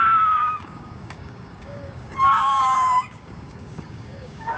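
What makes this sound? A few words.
person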